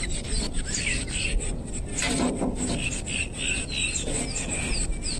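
Birds chirping faintly in the background: short, quick chirps repeated throughout.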